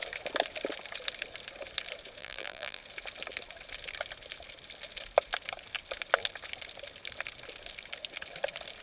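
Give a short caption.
Water heard underwater.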